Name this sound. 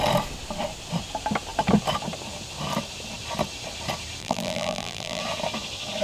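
drawknife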